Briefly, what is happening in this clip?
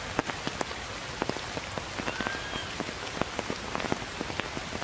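Steady rain falling on forest foliage, a dense hiss full of individual drop ticks.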